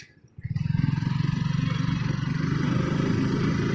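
Motorcycle engine running steadily under way, with wind and road noise. It comes in abruptly about half a second in, after a brief near-silence.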